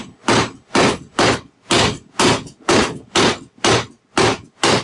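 Steel hammer striking the flywheel nut on a Craftsman 5.5 hp L-head mower engine, about a dozen sharp metal-on-metal blows at a steady two a second, while the flywheel is lifted by hand. The blows are meant to shock the flywheel loose from the crankshaft so it pops off.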